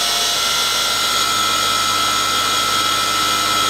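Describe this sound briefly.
CNC milling machine spindle running a 2 mm carbide end mill at about 6,000 rpm, cutting a profile, as a steady machine whine.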